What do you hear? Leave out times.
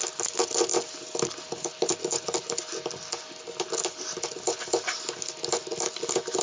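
A hand tool scraping and picking at a phone's cracked glass back: a dense run of small, irregular clicks and ticks over a steady faint hum.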